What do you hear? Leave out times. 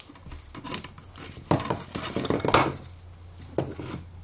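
Scattered metallic clinks, knocks and scrapes from handling a motorcycle exhaust baffle and its metal parts while fitting the baffle into the silencer can.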